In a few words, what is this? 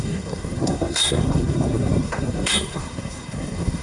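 metal clink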